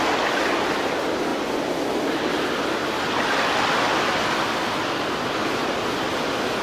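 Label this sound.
water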